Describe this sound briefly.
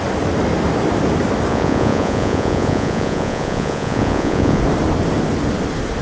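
Thunderstorm ambience of steady rain and wind noise.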